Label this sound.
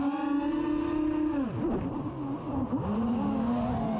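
drone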